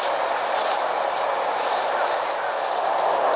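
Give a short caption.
Insects droning steadily at one high pitch over a broad outdoor hiss, with a low rumble that starts and stops abruptly a few times.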